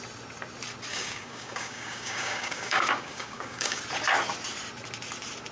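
A page of a paper instruction booklet being turned by hand: soft paper rustling, with two louder swishes about two and a half and four seconds in as the sheet flips over.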